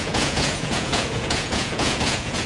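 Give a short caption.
R188 subway train pulling out of an elevated station.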